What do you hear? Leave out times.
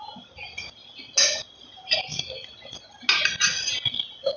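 Metal spoon clinking and scraping against enamel plates of rice and noodles.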